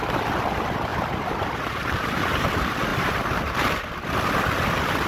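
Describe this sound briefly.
Wind rushing past the open window of a pickup truck at road speed and buffeting the microphone, over the truck's road noise.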